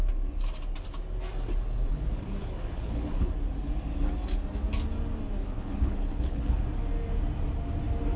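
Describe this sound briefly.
Caterpillar 120K motor grader's diesel engine running steadily while the machine works its blade, heard from inside the cab.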